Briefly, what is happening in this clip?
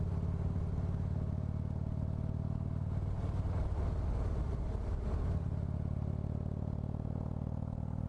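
Harley-Davidson Street Glide Special's V-twin engine running at road speed.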